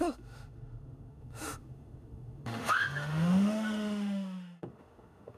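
A car braking hard with a tyre screech: a pitched squeal rising and then holding for about two seconds, starting about two and a half seconds in and cutting off suddenly.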